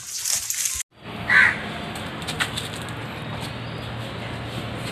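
A single short, loud animal call about one and a half seconds in, over steady background hiss and a low hum, with a few faint ticks and rustles.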